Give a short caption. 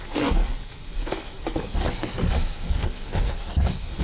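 Footsteps going down carpeted stairs.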